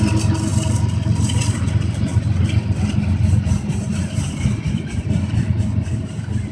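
Freight train boxcars rolling past: a steady low rumble of steel wheels on rail that slowly grows quieter.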